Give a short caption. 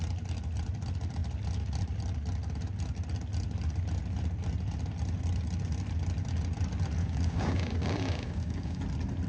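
Drag race car engines.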